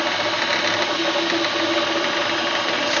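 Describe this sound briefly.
MakerBot Replicator 3D printer running mid-print: a steady motor whine at a couple of fixed pitches, over the hiss of cooling fans. The pitches shift briefly a few times as the printhead changes moves.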